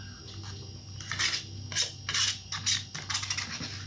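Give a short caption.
Metal spoon scraping and clinking inside a small plastic cup of sweet yogurt, in short irregular scrapes, mixed with eating sounds, over a steady low hum.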